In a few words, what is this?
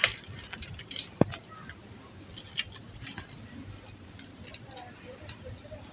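rustling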